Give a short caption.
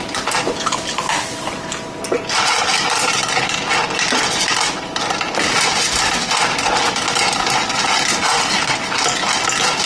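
A Maltese dog eating small dry kibble from a plastic bowl: rapid crunching with clicks and clatter of kibble against the bowl, coming in bursts as it takes mouthfuls.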